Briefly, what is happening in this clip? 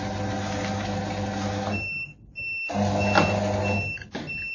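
QMAX NF-1 needle detector at work: the conveyor motor hums.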